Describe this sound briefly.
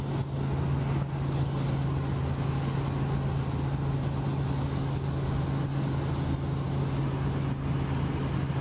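Helicopter in flight heard from inside the cabin: a steady drone of engine and rotor with a strong low hum.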